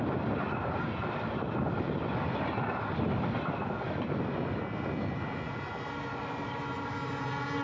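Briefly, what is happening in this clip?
Passenger train coaches rolling past close by at speed: a steady rush of wheel-on-rail noise.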